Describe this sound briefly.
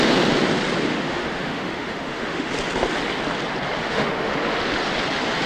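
Ocean surf breaking on a beach.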